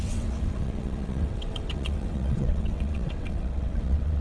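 Suzuki Swift Sport's engine and tyres running at a crawl, a steady low rumble heard from inside the cabin. A few short, faint ticks come about one and a half seconds in and again around two and a half seconds in.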